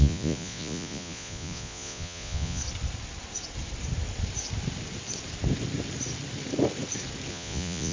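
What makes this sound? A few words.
thrush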